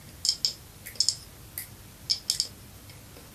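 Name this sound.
3D printer parts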